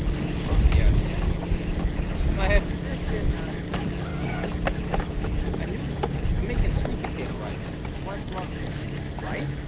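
Wind buffeting the microphone over open water from a small fishing boat, a low rumble with a faint steady hum underneath.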